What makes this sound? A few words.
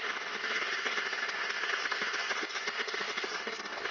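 snowmobile engine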